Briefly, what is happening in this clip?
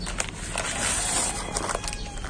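Baking paper rustling and crinkling as hands roll and press a dough log wrapped inside it.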